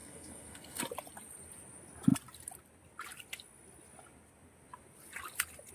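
Muddy water squelching and sloshing in short, scattered splashes as hands and bare feet work in a flooded mud hole, with one sharp thud about two seconds in.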